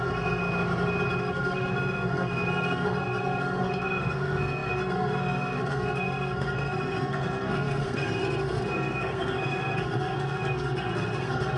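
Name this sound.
snowmobile engine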